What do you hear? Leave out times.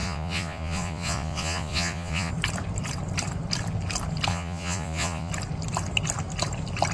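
Dog lapping ice water from a plastic bowl.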